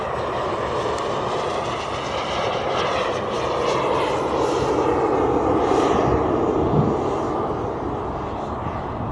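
Turbine engine of a BVM Ultra Bandit radio-controlled jet flying past: a steady rushing roar that swells to its loudest about six seconds in, then fades.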